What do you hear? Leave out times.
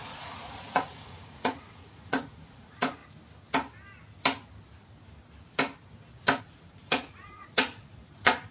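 Sharp blows of a hand tool striking a eucalyptus forest red gum log being shaped into a didgeridoo.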